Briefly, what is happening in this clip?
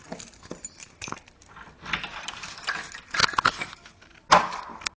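Keys jangling and clicking against a door lock as a key is worked into it, mixed with knocks and rubbing from the camera being handled. Several sharp clicks.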